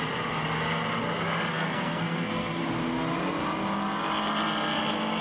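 Several pre-1980 banger racing cars' engines revving together, their pitches rising and falling against each other as the cars race. The mix shifts abruptly near the end.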